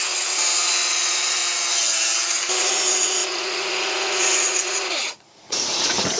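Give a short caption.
Bosch angle grinder running and grinding down a metal blade held in locking pliers, a steady high whine with a harsh hiss.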